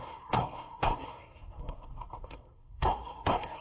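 Six pistol shots in two quick strings of three, about half a second apart with a two-second pause between the strings. Each shot is followed by the ringing clang of steel targets being hit.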